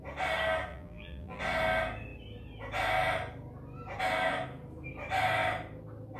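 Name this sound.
animal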